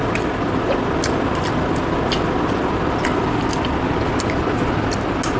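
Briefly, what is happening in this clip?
Close-up eating sounds: a man chewing rice and mixing more rice with his fingers on a metal plate. Scattered small clicks sit over a steady hiss.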